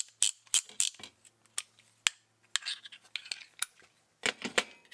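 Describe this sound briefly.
Vintage ratcheting box-end wrench worked back and forth by hand: the ratchet clicks in quick runs with pauses between, and lighter single clicks of steel on steel.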